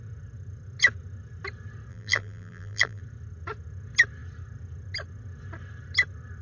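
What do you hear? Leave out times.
Peregrine falcon chick cheeping while the adult feeds it, begging for food.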